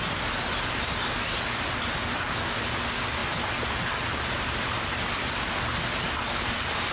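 Steady rain falling on trees and ground, with scattered individual drops tapping.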